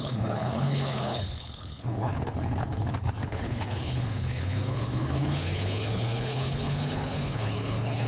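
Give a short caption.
Turbocharged 283 small-block Chevy V8 in a stripped Corvette-bodied drag cart.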